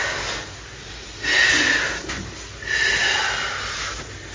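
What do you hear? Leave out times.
Heavy breathing from the strain of a low plank hold.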